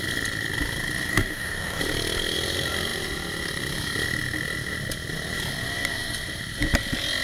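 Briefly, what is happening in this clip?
Dirt bike engines running and revving up and down over and over, heard through a helmet-mounted camera.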